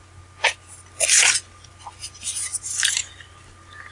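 Pages of a paperback guidebook being flipped by hand: a few short paper rustles and flicks.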